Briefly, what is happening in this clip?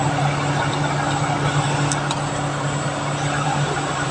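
Suzuki F6A three-cylinder engine idling steadily while the cooling system is bled, warm after about 20 minutes of running.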